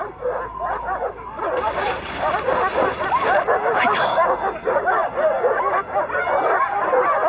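Several dogs barking and yelping at once, many overlapping calls forming a continuous din that grows fuller about one and a half seconds in.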